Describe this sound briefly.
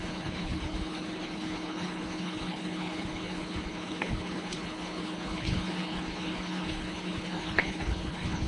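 Induction cooktop humming steadily with its cooling fan, under the sizzle of oil deep-frying egg-and-bread fritters. Now and then a slotted metal spoon clicks against the pan.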